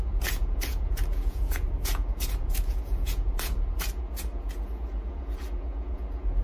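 A deck of tarot cards shuffled by hand: short, sharp slaps of cards against each other, about three a second, growing fainter over the last couple of seconds.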